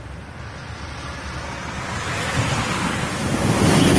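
A steady rushing noise that swells gradually louder, building like a sound-design riser.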